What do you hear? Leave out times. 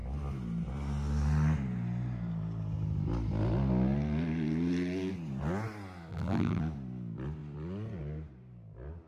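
Suzuki RM-Z250 motocross bike engine revving up and falling off again and again as the rider accelerates and backs off around the dirt track.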